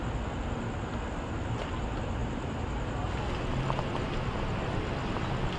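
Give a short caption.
Steady roadside ambience: a low rumble of vehicle engines and traffic.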